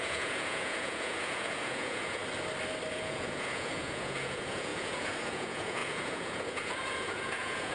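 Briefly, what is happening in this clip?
Big Thunder Mountain Railroad mine-train roller coaster running on its track: a loud, steady rattle and rumble of the cars.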